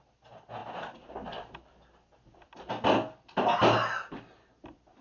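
Breathy gasps and forced exhalations from a person reacting to an extremely sour candy, in several bursts, the loudest two about two and a half and three and a half seconds in.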